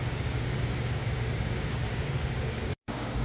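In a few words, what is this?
ambient rumble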